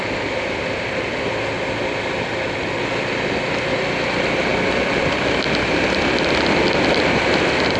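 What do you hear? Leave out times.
Wind rushing over a motorcycle-mounted camera at riding speed, with the motorcycle's engine running steadily underneath.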